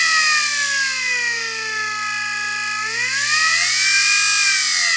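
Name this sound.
electric motor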